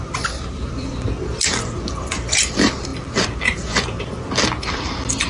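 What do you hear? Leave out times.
A person biting and chewing crunchy sauce-coated pickle slices.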